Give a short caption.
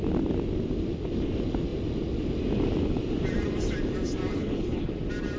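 Motorcycle riding at speed, heard through a helmet-mounted microphone.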